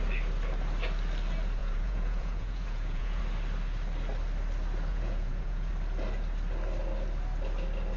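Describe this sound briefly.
Steady low rumble of wind and water on open water, heard from aboard a boat.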